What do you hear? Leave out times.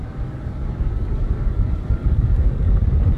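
Mercury outboard motor throttling up as the boat accelerates, its whine rising, with water rushing along the hull and wind on the microphone.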